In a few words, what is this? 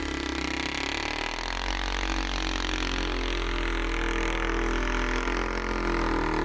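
ATV engine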